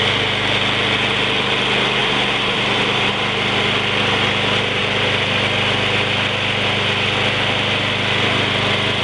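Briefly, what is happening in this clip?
Snapper Ninja mower's 6 hp Briggs & Stratton engine running steadily.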